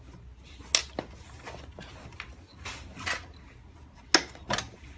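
Metal parts and tools clinking and knocking as a laminating machine is taken apart by hand: about five separate sharp strikes, the loudest a little past four seconds in.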